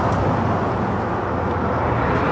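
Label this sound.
traffic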